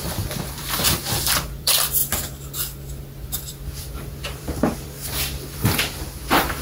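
Light scattered scratching and rustling as a cat paws at and climbs a wooden cabinet, its claws catching on the wood, on papers and on a toy, with a few sharper clicks. A low steady hum runs underneath.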